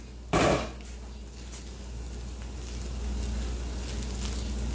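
The pan's glass lid lands with a single clatter about half a second in. Then a spatula scrapes and turns rice in a nonstick pan, with a faint sizzle that grows a little louder.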